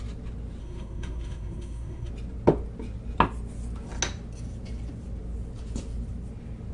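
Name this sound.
wood clatter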